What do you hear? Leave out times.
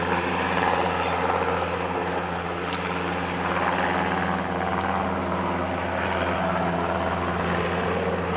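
Helicopter hovering low over the sea: a steady, unbroken drone of rotor and engines.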